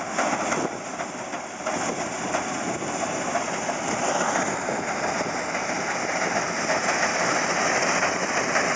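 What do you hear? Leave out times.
New Holland CS6050 combine harvester running while it cuts rice: a steady mechanical din of engine and threshing machinery. It grows a little louder as the machine drives its header up close.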